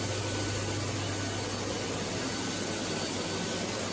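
Blade-type hand dryer running at full power: a steady, loud rush of air over a low hum.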